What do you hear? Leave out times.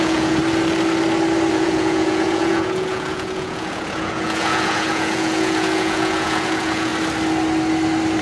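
Kubota SVL95-2s compact track loader running a hydraulic brush cutter that is mowing and shredding standing corn stalks: a steady engine note with a whine over the chopping noise.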